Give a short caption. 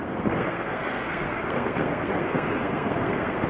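Wind rushing over the camera microphone in flight under a tandem paraglider.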